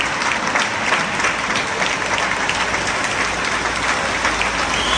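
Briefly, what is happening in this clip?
Many people clapping from the balconies of apartment blocks along a street.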